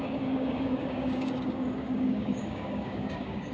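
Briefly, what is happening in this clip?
A motor's steady low hum and rumble.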